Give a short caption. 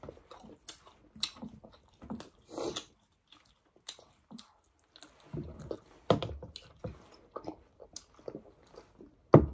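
People chewing and biting into chapati and curry close to the microphone, with scattered sharp clicks of spoons against plates.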